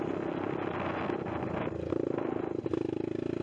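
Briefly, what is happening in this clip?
ATV (four-wheeler) engine running under throttle while riding a dirt trail, heard from on the machine. Its pitch drops and climbs again several times as the throttle changes.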